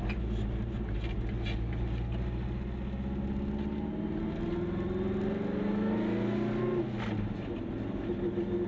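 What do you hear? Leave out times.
Goggomobil's small air-cooled two-stroke twin engine running while the car drives.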